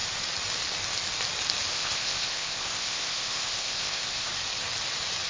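Tomato and green-mango curry simmering in a stainless steel pan: a steady sizzle with a few faint crackles.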